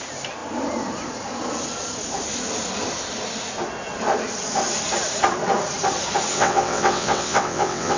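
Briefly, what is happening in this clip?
7¼ in gauge steam locomotive No. 5 Sapper pulling away with a passenger train. Steam hisses.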